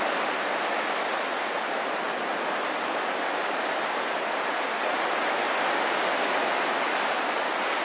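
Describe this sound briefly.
Ocean surf as a steady, continuous wash.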